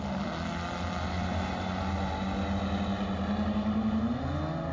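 Twin engines of a radio-controlled C-47 model plane running steadily, then rising in pitch near the end as the throttle is opened for the takeoff run.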